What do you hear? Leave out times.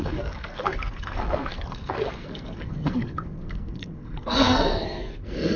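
Cold lake water splashing and sloshing close to the camera as a swimmer sinks in to her neck.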